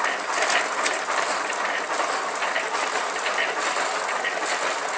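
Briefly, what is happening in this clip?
Large home-built wooden power-wheel rig spinning at speed, its roller chain and sprockets running in a steady, fast rattling clatter with a few sharper clicks.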